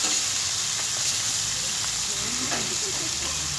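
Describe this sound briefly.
Beef steaks sizzling steadily on a hot flat-top griddle and in an oiled frying pan, with a few faint clicks now and then.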